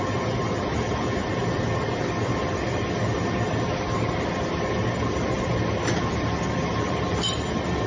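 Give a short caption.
Vertical hydraulic briquetting press for metal shavings running: a steady hum and whine from its hydraulic power unit.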